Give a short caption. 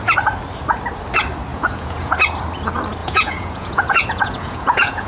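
Common moorhen calling.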